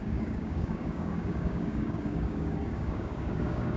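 Steady low rumble of background noise with no clear breaks or strokes.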